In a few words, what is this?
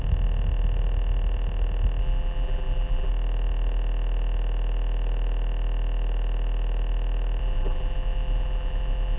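hum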